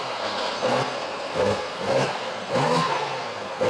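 BMW E89 Z4 30i's 3.0-litre straight-six, heard through an aftermarket HE'ART performance exhaust with quad tailpipes, revved in about five quick throttle blips at a standstill. Each blip rises and falls in pitch over the engine's running note.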